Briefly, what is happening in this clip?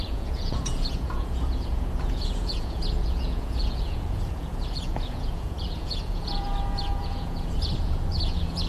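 Small birds chirping rapidly and continually over a steady low rumble.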